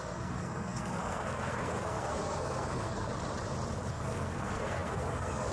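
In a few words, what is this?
waves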